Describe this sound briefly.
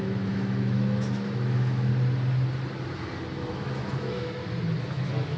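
A steady low droning hum of several held tones that shift in pitch now and then, with a few sharp clicks and knocks as the steel pole and crank of a large cantilever patio umbrella are handled.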